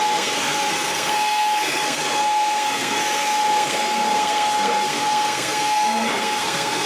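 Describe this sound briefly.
Cordless stick vacuum cleaner running on a tiled floor.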